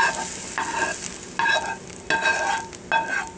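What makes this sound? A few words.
spoon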